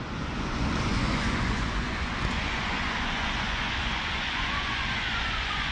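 NordWestBahn Regio-S-Bahn electric multiple unit running through the station: a steady rush of wheels and running noise that swells in the first second. A faint whine glides downward in pitch in the second half.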